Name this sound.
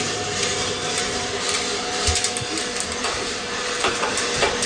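coffee roaster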